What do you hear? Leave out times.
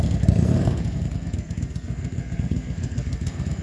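Yamaha V-Star 650's air-cooled V-twin being started.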